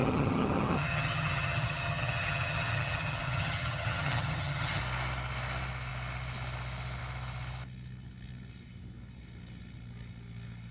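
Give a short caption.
International 844S tractor's diesel engine running steadily under load while pulling a harrow through the soil.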